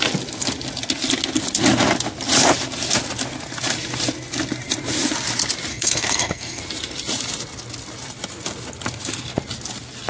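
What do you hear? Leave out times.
Intermittent rustling and scraping with scattered clicks from hands working a new chrome wall tap as it is screwed into its fitting.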